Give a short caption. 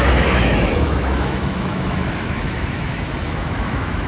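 City street traffic.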